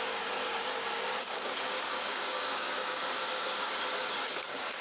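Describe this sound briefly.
Colour laser copier running.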